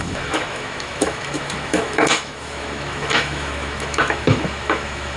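Small toys clicking and tapping on a wooden table now and then, a handful of light knocks over a low steady hum.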